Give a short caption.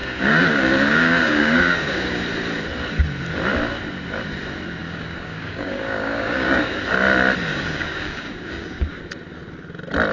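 Motocross dirt bike engine ridden hard on a dirt track, revving up in loud surges and falling off between them, its pitch rising and falling again and again. A few sharp knocks stand out over it.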